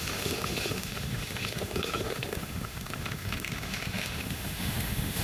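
Tea bubbling at the boil in a pan over a wood fire, with scattered small crackles over a low steady rumble.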